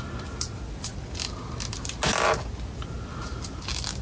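Small plastic toy figure being worked onto a plastic creature toy by hand: faint clicks and rubbing, with one short, sharper plastic scrape about two seconds in.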